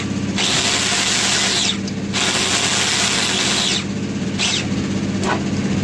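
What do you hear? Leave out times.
Handheld electric drill turning a cutter in the valve seat bores of a cylinder head.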